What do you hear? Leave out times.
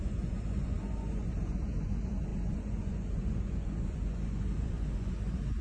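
Steady rushing noise with a deep, unbroken rumble underneath: wind over an open tanker deck mixed with the ship's machinery.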